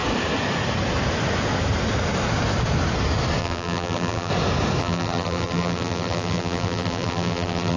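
Waterfall rushing: the steady, even roar of water pouring over a rock ledge into a pool.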